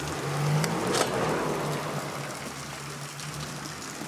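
A motor vehicle's engine running with a steady low hum and wet-road noise, which swells louder for the first two seconds, with a sharp knock about a second in.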